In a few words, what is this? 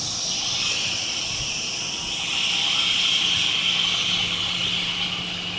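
hiss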